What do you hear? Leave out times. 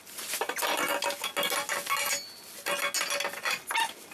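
Fast-forwarded, sped-up sound of metal tools and parts clinking and clattering as an exhaust header is fitted and bolted onto the cylinder-head flange: a dense run of rapid metallic clicks and clinks.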